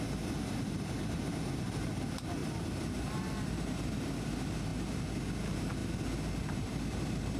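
Steady low cabin noise of a Boeing 737-900ER on approach, heard from a seat over the wing: the CFM56-7B turbofan engines and rushing airflow. A single sharp click sounds about two and a half seconds in.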